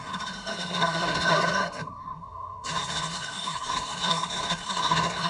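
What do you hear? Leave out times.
Wood lathe running with a steady whine while a hand-held gouge cuts a spinning wooden blank.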